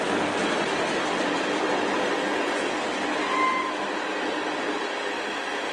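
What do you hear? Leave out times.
CN freight train's covered hopper and tank cars rolling past: a steady rumble and clatter of steel wheels on rail, with faint thin wheel squeals.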